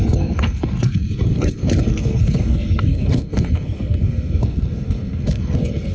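Mountain bike rolling along a dirt trail: a steady low rumble of the tyres over dirt and leaves, broken by sharp knocks and rattles as the bike hits bumps, the loudest about three and a half seconds in.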